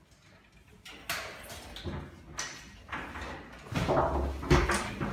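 Metal walking frame knocking down on a tiled floor as a person walks with it, with shuffling steps: a series of sharp knocks about every half second to second, louder in the second half.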